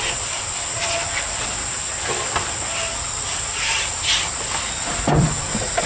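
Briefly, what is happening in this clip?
Chickens clucking and chirping over a steady high insect drone, with a few sharp knocks.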